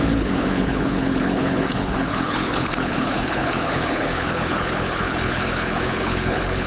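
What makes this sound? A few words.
motorcycle engine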